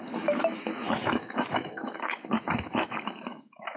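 Close-up chewing and wet mouth smacks from a person eating a mouthful of rice and noodles, coming as quick, irregular clicks with a short pause near the end.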